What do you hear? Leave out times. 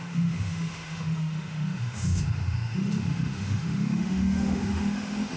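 A motor vehicle's engine running on the road, its pitch rising and falling again and again as it speeds up and slows down.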